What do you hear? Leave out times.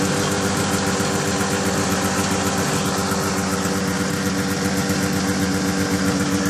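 1975 Arctic Cat Cheetah snowmobile's two-stroke engine, on a freshly rebuilt Walbro WF-8 carburettor, idling steadily.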